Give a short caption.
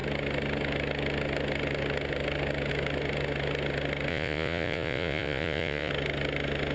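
Helicopter descending to land close by, its rotor and engine giving a steady hum with several held tones.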